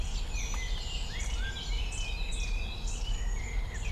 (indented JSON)
{
  "title": "Königsheide, Berlin - forest ambience at the pond",
  "date": "2020-05-23 11:00:00",
  "description": "11:00 drone, frogs, voices, fluttering wings, woodpecker",
  "latitude": "52.45",
  "longitude": "13.49",
  "altitude": "38",
  "timezone": "Europe/Berlin"
}